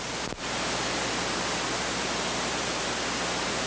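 A single sharp click about half a second in, then a steady hiss with a faint low hum: the recording's background noise during a pause in speech.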